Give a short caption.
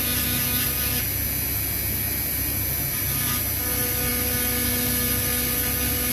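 Dremel rotary tool on a flexible shaft running with a steady high whine, its bit engraving a metal knife ferrule. A steadier humming tone sounds over two stretches.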